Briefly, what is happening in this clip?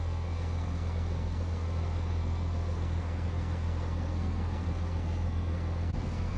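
Heavy dump truck's diesel engine running steadily with a constant low hum while its hydraulic hoist holds the bed tipped up to dump dirt.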